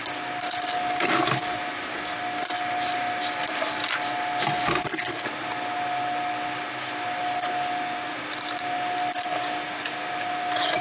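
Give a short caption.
Small metallic clicks, rattles and scrapes at irregular moments as a hemostat, a coil spring and a handwarmer's catalyst head are handled, over a steady faint hum.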